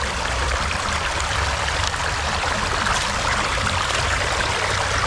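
Shallow, rocky stream running steadily over and around stones.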